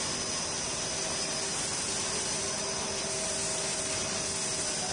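Blown film extrusion line running: a steady rush of cooling air from its centrifugal blowers over a machine hum, with a few steady tones held throughout.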